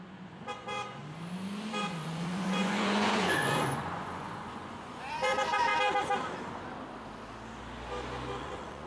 Marseille - Boulevard Michelet
Demi finale Euro 2016 - France/Allemagne
fin de match